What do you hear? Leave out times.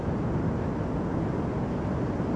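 Pacific surf breaking and washing up a sandy beach.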